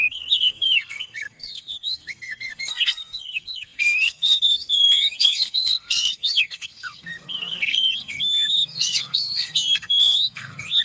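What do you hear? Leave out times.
Oriental magpie-robin (kacer) singing a fast, varied string of loud whistled phrases that glide up and down, mixed with sharp clicking notes.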